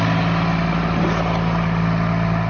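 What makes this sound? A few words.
tractor engine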